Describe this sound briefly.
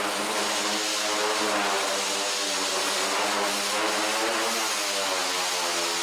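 Dual-action (DA) sander running steadily while sanding primer on a car hood: a continuous whine over a loud hiss, its pitch wavering slightly as the pressure on the panel changes.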